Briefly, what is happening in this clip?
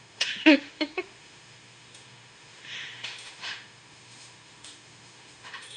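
Shetland sheepdog puppy and kitten play-fighting: scattered light metallic jingles and clicks.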